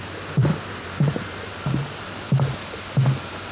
Ulflingen, Luxemburg - Nature path Cornelys Millen, wooden pathway
Auf den Naturpadweg Cornelys Mllen auf einem geschwungenen Weg mit Holzbohlen der hier über und durch ein Feuchtbiotop führt das von zwei Gattern begrenzt ist. Der Klang der Schritte auf den Holzbohlen.
On the nature path way Cornelys Millen on a curved path with wooden planks that leads over and through a wetland biotope. The sound of the steps on the planks.